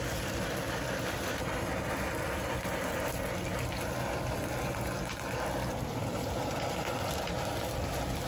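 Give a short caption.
Handheld butane blowtorch flame hissing steadily over skewered tuna sizzling in a tray of hot oil, with a few light clicks of metal tongs against the tray.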